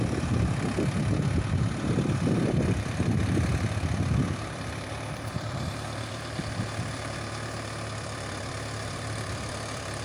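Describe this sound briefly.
Mahindra Yuvo 575 DI tractor's 45 hp four-cylinder diesel engine running, driving a rotavator to puddle a flooded paddy field.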